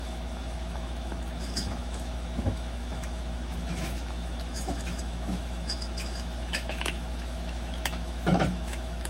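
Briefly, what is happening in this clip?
Kitten crunching dry kibble from a bowl: small irregular crunches and clicks over a steady low hum.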